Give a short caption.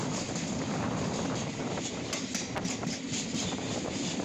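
Train running, heard from aboard: a steady rumble of wheels on the rails with frequent sharp clicks and rattles over a rushing noise.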